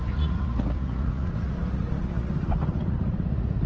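Steady low rumble of road traffic and vehicle engines running.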